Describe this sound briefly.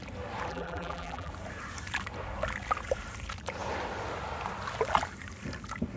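Hands crumbling and squeezing soft, grainy sand-cement chunks in a tub of water: gritty crunching mixed with wet squelching and sloshing.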